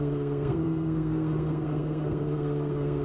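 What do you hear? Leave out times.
BMW S1000XR motorcycle's inline-four engine running under way.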